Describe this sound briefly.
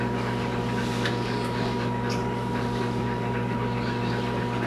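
A dog panting steadily close to the microphone, over a constant electrical hum.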